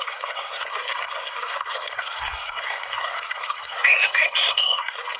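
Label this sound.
thrush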